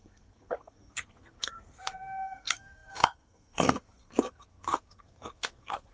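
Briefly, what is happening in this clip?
Close-miked, wet chewing and lip-smacking of rice and meat curry eaten by hand, a dense run of sharp mouth clicks. A few brief high squeaky sounds come in among them.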